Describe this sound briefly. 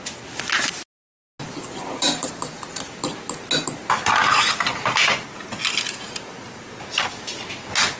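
Kitchen food-preparation sounds.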